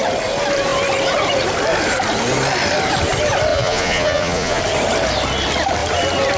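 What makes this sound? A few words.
waterfowl flock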